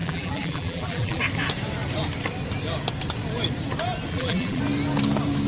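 Outdoor city ambience: a steady low rumble of road traffic with scattered distant voices and a few sharp clicks. Near the end a low engine note holds steady for a couple of seconds.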